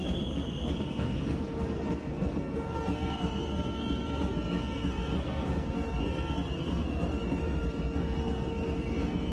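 Loud, steady crowd noise from a basketball arena during play, with a high wavering tone that comes in about half a second in and runs on through it.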